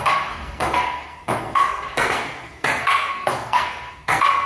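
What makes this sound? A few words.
table tennis ball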